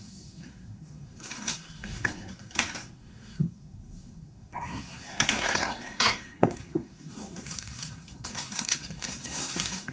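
Plastic bags of soft plastic fishing lures crinkling and rustling as they are handled, with scattered clicks and taps; the crinkling is thickest about five seconds in and again near the end.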